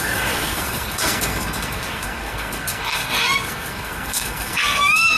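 Sulphur-crested cockatoos calling: several separate short squawks and screeches, the loudest a rising squawk near the end.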